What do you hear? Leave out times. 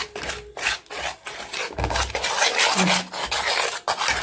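Metal spoon beating thick gram-flour (besan) batter in a steel bowl: continuous quick scraping of the spoon against the bowl, with the wet slap of the batter.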